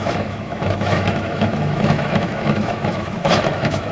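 Plastic Lazy Susan turntable spun by hand, a steady low rumble from its turning, with a few light rubs or knocks.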